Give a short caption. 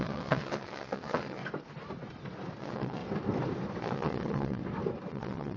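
Metal flat-bottomed boat hull being dragged over dirt and gravel: a continuous rough scraping and rattling dotted with many small knocks.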